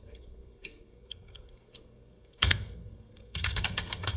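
Typing on a computer keyboard: a few light key clicks, one louder strike about two and a half seconds in, then a quick run of keystrokes near the end.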